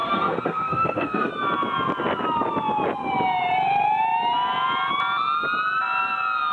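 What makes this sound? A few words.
siren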